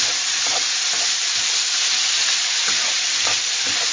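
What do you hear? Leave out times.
Diced chicken liver, gizzard and vegetables sizzling in oil in a non-stick pan, with a steady hiss, while a wooden spatula stirs them and knocks and scrapes against the pan at irregular moments.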